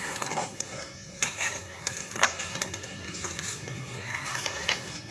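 A spoon stirring thick, milky carrot-and-rice pudding in a metal pot, with scattered clinks and knocks against the pot's sides and a low steady hum beneath.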